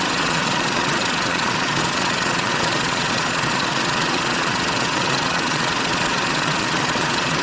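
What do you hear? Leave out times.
Steady, unchanging engine noise of a column of tanks driving past, with no rise or fall as vehicles pass.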